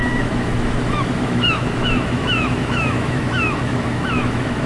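Birds calling: one longer call near the start, then a steady run of short falling calls, over a steady low hum.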